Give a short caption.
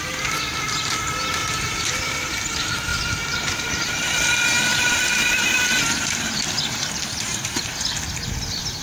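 Electric drive motor of a solar-electric reverse trike whining as it rides past.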